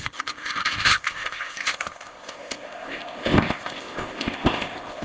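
Footsteps crunching through dry brush and leaves, with irregular cracks and snaps of twigs.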